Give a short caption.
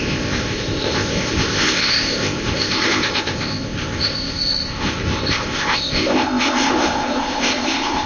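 Freight train of covered goods wagons rolling past.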